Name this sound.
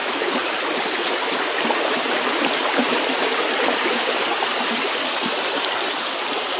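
creek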